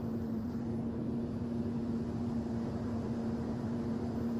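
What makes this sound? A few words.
tractor engine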